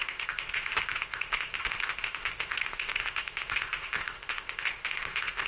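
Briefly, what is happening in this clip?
Fast, continuous typing on a Matrix 6XV 3.0 Corsa custom mechanical keyboard with an aluminium plate and Nerrysicles franken linear switches: a dense, even stream of keystrokes with a creamy sound.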